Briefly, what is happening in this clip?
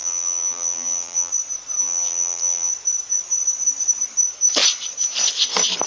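A cricket trilling.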